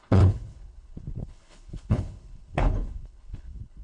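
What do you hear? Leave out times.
A run of knocks and bangs as things are moved about in a wooden garden shed.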